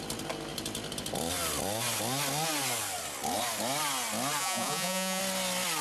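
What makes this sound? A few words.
chainsaw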